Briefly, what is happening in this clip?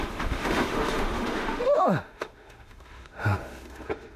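Mountain bike rolling over a rough dirt and gravel trail.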